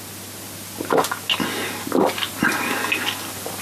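A man swallowing a mouthful of beer: two soft gulps about a second apart, followed by faint mouth sounds.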